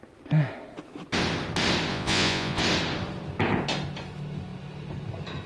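Hammer blows on the vise-crushed end of a pipe, flattening it: about half a dozen sharp strikes starting just over a second in, the heaviest in the middle, tapering off by about four seconds in.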